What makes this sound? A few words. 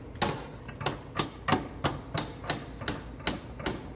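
hammer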